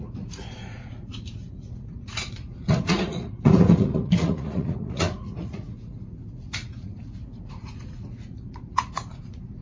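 Scattered clicks, knocks and light clattering of small objects being handled close to the microphone, busiest about three to four and a half seconds in, over a faint steady low hum.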